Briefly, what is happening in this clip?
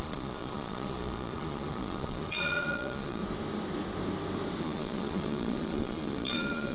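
Alstom Citadis 302 electric tram running along street track, a steady hum from its drive joined by a growing wheel rumble as it comes close.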